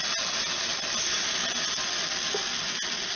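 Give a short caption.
Paniyaram batter sizzling in hot oil in the cups of a cast-iron paniyaram pan.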